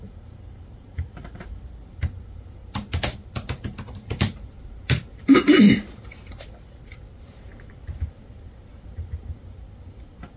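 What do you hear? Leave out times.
Small items and packaging being handled on a desk: scattered light clicks and taps.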